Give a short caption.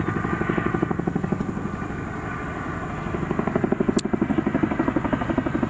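Boeing CH-47 Chinook tandem-rotor helicopter flying in on approach, its rotors beating in a fast, even rhythm.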